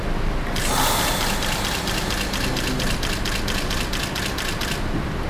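A rapid run of camera shutter clicks, several per second, starting about a second in and stopping near the end, over a steady low electrical hum.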